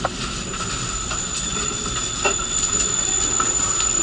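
Cabin sound of a JR 115-series local electric train drawing into a station: a low steady rumble with a thin, steady high tone and a few light clicks.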